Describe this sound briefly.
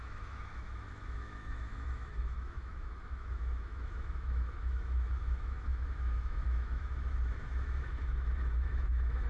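Wind buffeting the microphone of a camera on a moving motorcycle, a heavy steady low rumble, with the motorcycle's engine and road noise running underneath.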